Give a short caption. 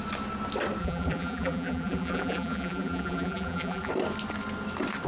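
Water running faintly from a hose into a motorhome's fresh-water tank inlet.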